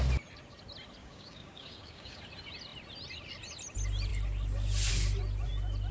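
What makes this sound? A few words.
sizzling oil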